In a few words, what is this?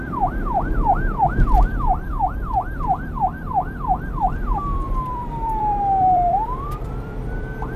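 police siren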